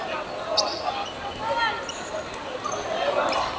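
Players shouting calls to each other during a five-a-side football attack, with the thud of the ball being kicked on the hard court. The sharpest kick comes about a second in and a fainter one near the end.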